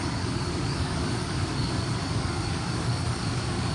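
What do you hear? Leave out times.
AVIC AG600 amphibious aircraft's four turboprop engines running as it taxis.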